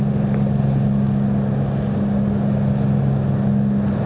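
Ship's engine running with a steady low drone: two constant hums under a rumble, with no change in speed.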